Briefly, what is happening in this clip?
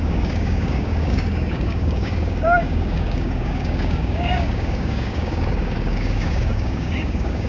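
Steady low rumble on the open water around an outrigger fishing boat, with distant shouted calls from the fishermen a few times.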